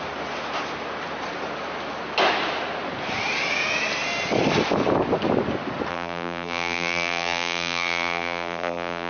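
DeWalt cordless impact driver run in two bursts of about a second or so each, its motor whine rising and falling, as bolts are driven to join two fiberglass shell sections. A sharp knock comes just before the first burst.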